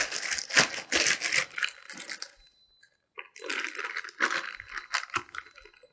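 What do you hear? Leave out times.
Plastic piping bag crinkling and a spoon scraping and tapping in a glass bowl as thick choux pastry dough is spooned into the bag, in short irregular bursts.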